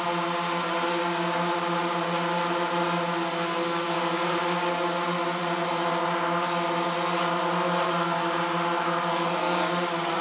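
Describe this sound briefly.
DJI Phantom 3 Advanced quadcopter hovering, its propellers and motors giving a steady, even multi-tone buzz that hardly changes in pitch.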